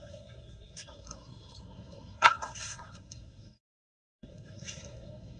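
Vegetables being cut by hand on a bonti blade, with a few faint clicks and birds calling in the background. One sharp clink about two seconds in is the loudest sound. The sound drops out completely for about half a second after it.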